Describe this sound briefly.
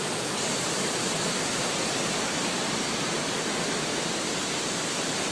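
Dawn Mist Falls pouring onto boulders at its base: a steady, unbroken rush of falling water, heard close enough that the spray reaches the listener.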